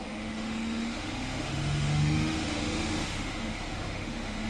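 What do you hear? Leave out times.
Jeep Wrangler Rubicon's engine revving up and down again and again as it crawls out of a mud hole on a winch line.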